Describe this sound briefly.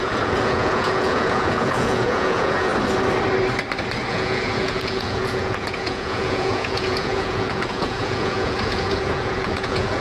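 Narrow-gauge electric tramcar running on the line, heard from aboard: a steady whine with running noise and occasional clicks from the wheels on the track.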